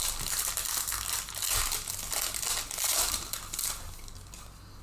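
Plastic crinkling and rustling in bursts for about four seconds, loudest twice, then dying down: thin plastic card bags or packaging being handled.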